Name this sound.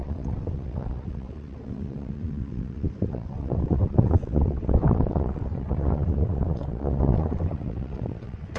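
wind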